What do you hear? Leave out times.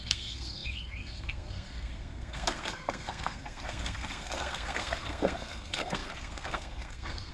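Water sloshing and splashing in a plastic bucket as pieces of goat meat are washed in it by hand, in irregular bursts of splashes.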